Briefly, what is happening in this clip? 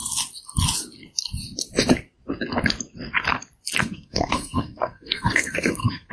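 Close-miked biting and chewing of a Pink Pig Bar (Dwaeji-bar), an ice cream bar with a crunchy pink-and-white crumb coating. Crisp crunching crackles come one after another, with short pauses between mouthfuls.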